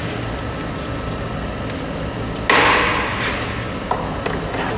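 A single sharp knock with a short ringing tail about two and a half seconds in, from hands working among the lift truck's hoses and panels, with a faint click a little later, over a steady low hum.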